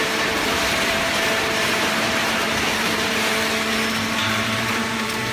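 Automatic horizontal hydraulic waste-paper baler and its feed conveyor running: a steady machinery hum and whine, with a deeper hum coming in about four and a half seconds in.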